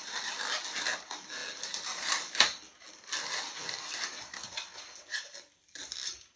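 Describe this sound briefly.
Latex modelling balloons being twisted and handled: steady squeaking and rubbing of the inflated rubber as the balloon is twisted into segments and locked, with a couple of brief pauses.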